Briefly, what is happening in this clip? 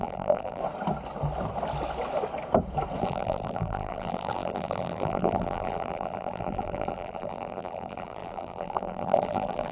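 Sea water rushing and splashing along the hull of a Stealth 475 fishing ski paddled fast downwind, with irregular sharper splashes from the paddle blades and breaking chop.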